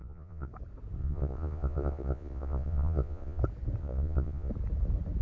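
Water against a camera microphone held under the lake surface: a muffled low rumble with many irregular small clicks and knocks.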